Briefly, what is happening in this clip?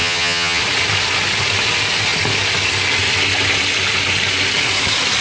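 Fish frying in a pan with a steady sizzle.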